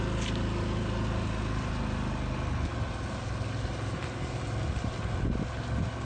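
Small motorbike engine running steadily at low speed, heard from the rider's seat.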